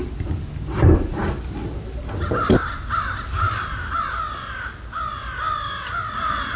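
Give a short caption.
Metal airgun parts being handled and reassembled on a wooden bench: a string of sharp metallic clicks and knocks.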